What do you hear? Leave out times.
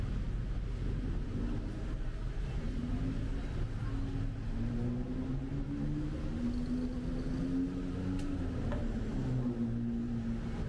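Rainy city street: a steady hiss of rain and road noise, with a vehicle engine whose pitch wavers up and down through most of the stretch.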